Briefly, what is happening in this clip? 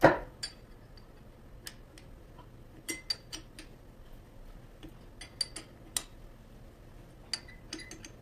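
Scattered light metallic clicks and clinks as steel parts are handled at a three-jaw lathe chuck holding a square bar.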